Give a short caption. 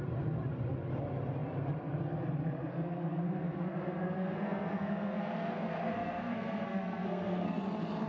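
A pack of dirt-track stock cars racing, many engines running hard together. Their combined note rises and falls as they come through the turns.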